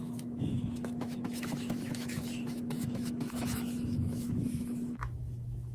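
Paintbrush strokes: stiff bristles scratching and dabbing across a wooden body panel and tapping in a paint can, in quick irregular strokes. A steady low hum runs underneath and drops to a lower pitch about five seconds in.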